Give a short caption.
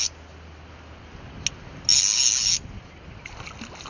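Hooked common carp splashing and thrashing at the surface while being played on light float tackle.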